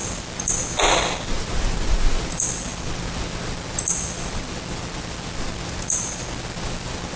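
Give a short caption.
Computer mouse clicks.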